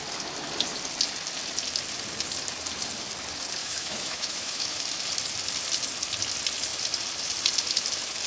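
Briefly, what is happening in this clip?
Water spray from a garden hose hitting potted succulents, their leaves and soil: a steady rain-like hiss with scattered spatters and splashes.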